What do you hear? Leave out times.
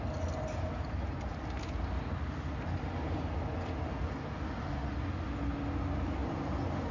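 Steady low drone of a stationary car idling, heard from inside the cabin, with a few short crisp crunches of a potato chip being bitten and chewed.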